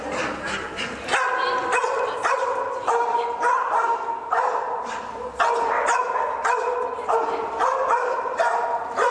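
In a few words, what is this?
dog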